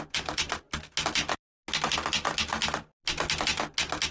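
Typing keystrokes clacking in quick runs, with two short pauses between the runs, stopping right at the end.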